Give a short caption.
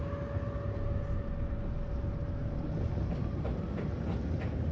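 Siren Head's siren call, a distant siren-like wail.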